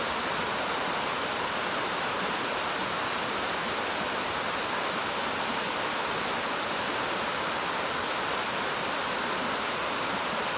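Mountain stream cascading down rock ledges in a narrow waterfall: a steady, even rush of water that cuts off suddenly near the end.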